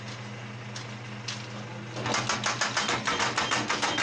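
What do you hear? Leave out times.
Multi-electrode spot welding machine welding galvanized wire mesh.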